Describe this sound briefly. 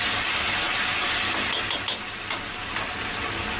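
Tomato-based sauce sizzling and frying in a metal wok as a wooden spatula stirs it.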